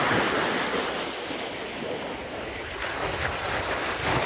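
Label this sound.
waves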